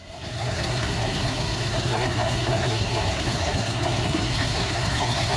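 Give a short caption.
Datsun A12 four-cylinder engine running at idle with a knock that sounded like a rod knock. It was traced to a loose crank pulley wobbling on its backed-out bolt.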